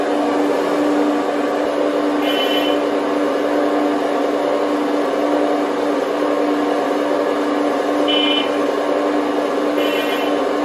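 Hydraulic pumps of RC excavators running with a steady hum as the booms and buckets move, with three short high chirps.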